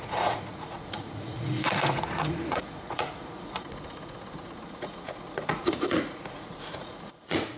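Small metal RC axle parts, a bearing, hex hub and aluminium portal cover, clicking and tapping as they are handled and set down on a work mat. Near the end a sharp knock, then a loud brief swish of a cloth being swung that trails off quickly.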